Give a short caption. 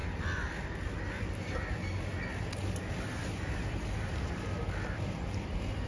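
Crows cawing repeatedly, a string of short calls, over a steady low background rumble.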